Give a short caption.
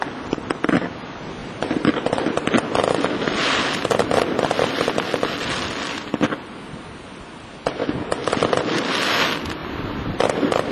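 Fireworks display: aerial shells bursting.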